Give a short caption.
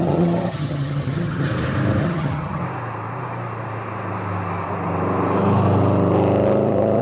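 Subaru Liberty RS Turbo's turbocharged flat-four engine revving hard as the car accelerates and changes gear, the pitch climbing and dropping back again and again. Several separate runs past follow one another.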